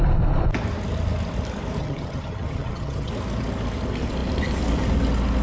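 Outdoor town street ambience: a steady low rumble with a few faint light ticks. It follows a louder low rumble that cuts off abruptly under a second in.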